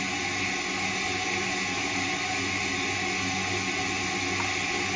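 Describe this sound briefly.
Semitool ST-240 spin rinse dryer in its dry cycle, rotor spinning at about 2,000 RPM.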